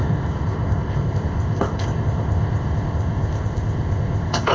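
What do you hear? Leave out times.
Light glassy clinks of a small glass bowl knocked against a wooden cutting board.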